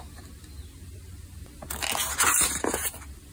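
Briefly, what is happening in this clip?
Paper pages of a book being turned, rustling in four short bursts, with a few light taps before them.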